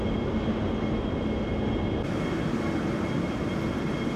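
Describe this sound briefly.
Boeing 777's jet engines running at idle.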